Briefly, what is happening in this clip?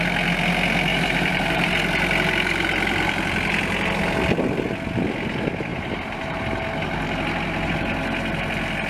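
A compact tractor's Mitsubishi S4L 1.5-litre four-cylinder diesel engine runs steadily.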